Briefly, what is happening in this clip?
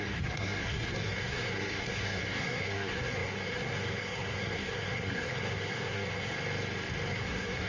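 A machine running steadily with a regular low throb, like an engine or motor at idle.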